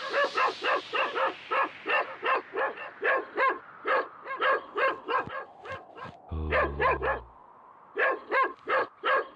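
Small sled dogs yapping in quick succession, about three short barks a second. About six seconds in they break off for a short low rumble, then yap again until shortly before the end.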